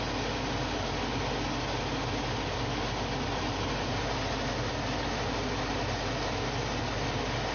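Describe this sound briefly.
Egg rolls shallow-frying in oil in a nonstick pan: a steady sizzle over a low, even hum.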